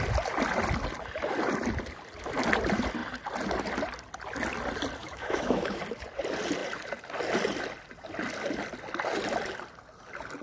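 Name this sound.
wading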